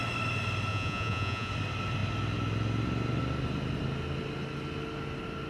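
Class 717 electric multiple unit moving away along the platform: a steady electric whine and a low hum that slowly fade as it goes.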